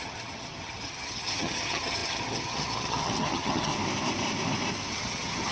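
Electric high-pressure washer pump running with a steady hum while its thin water jet hisses and spatters against the muddy metal of a tractor's rotavator.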